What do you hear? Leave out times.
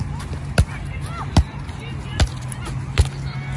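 Soccer ball on a Star Kick solo trainer's elastic tether being kicked over and over as the cord springs it back to the foot.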